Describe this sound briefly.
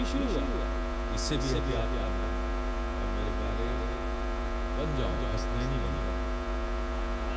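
Steady electrical mains hum and buzz from a public-address sound system, with a few short snatches of a man's voice through the microphone over it.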